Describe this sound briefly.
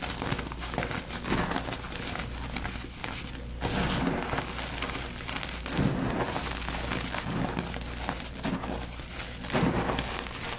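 Blocks of gym chalk crumbling and being crushed by hand.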